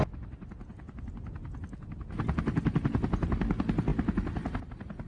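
A loud hit from the soundtrack cuts off just after the start. It is followed by a fast, even chopping pulse, about ten beats a second, that swells up near the middle and drops back about a second before the end.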